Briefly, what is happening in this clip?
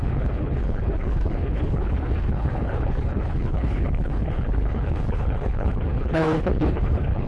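Yamaha Mio Sporty scooter's single-cylinder four-stroke engine, fitted with a 28 mm Keihin carburettor, running in slow stop-and-go traffic, with a heavy low rumble on the microphone.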